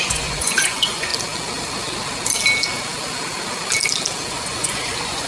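Liquid dripping and trickling from a blanched geoduck into a glass bowl, with a few faint wet clicks as fingers work the clam's skin.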